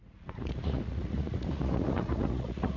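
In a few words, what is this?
wind noise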